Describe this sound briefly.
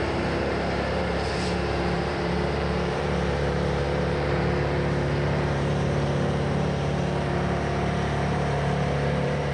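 An engine running steadily.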